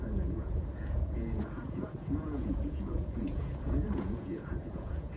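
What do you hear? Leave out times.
Voices talking over the steady low rumble of a boat at sea, with wind and water noise on the microphone.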